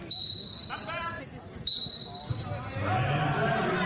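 Referee's whistle blown in two sharp blasts about a second and a half apart, each a steady shrill tone just under a second long.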